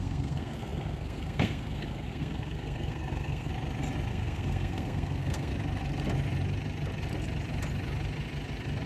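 Diesel engine of a heavy recovery machine idling steadily, with one sharp click about one and a half seconds in.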